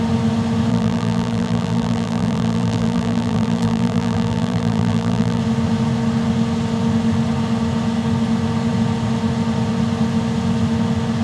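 Cessna 182 avionics and electrical equipment humming steadily just after the master and avionics switches are switched on, with the G1000 displays booting: one steady low tone with a fainter overtone above it.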